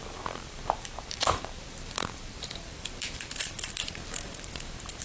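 King crab leg shell being cracked and its meat picked out by hand: scattered sharp clicks and crackles, the loudest about a second in.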